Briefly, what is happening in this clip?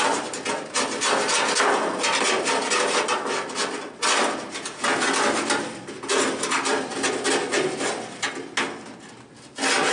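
Hand tool scraping along the bare sheet-metal inner panel of a truck door in quick, uneven strokes.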